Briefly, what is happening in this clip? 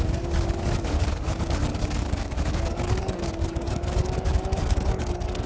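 Side-by-side UTV engine running at a steady cruising speed: an even drone whose pitch dips slightly and comes back up, over a heavy low rumble of the ride, with scattered clicks.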